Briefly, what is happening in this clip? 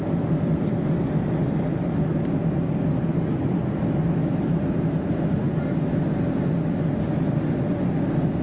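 Steady cabin noise of a Boeing 747-400 in flight: the drone of its GE turbofan engines and the rush of air past the fuselage, a constant low hum with no change in pitch.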